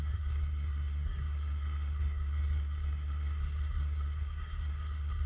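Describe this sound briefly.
A boat motor running steadily: a low rumble with a faint, even whine above it.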